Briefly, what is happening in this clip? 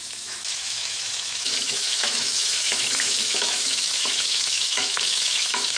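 Pork cubes frying in a stainless steel wok, a steady sizzle as their fat renders out, with frequent clicks and scrapes of a metal spoon against the pan as the pieces are stirred.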